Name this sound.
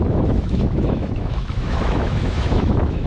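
kayak paddling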